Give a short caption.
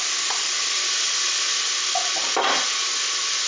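Chopped onion sizzling steadily in hot olive oil in a multicooker bowl, being browned and stirred with a wooden spatula.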